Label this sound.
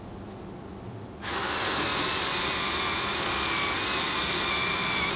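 power tool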